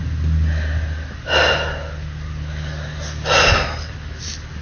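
A person's faint, strained breaths, two sharp gasps or sighs about two seconds apart, while enduring a painful dystonic leg and foot spasm.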